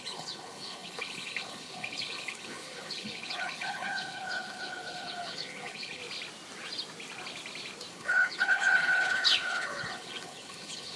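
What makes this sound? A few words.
chicken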